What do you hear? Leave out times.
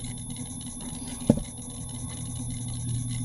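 Stylus tapping and clicking against a tablet screen while writing.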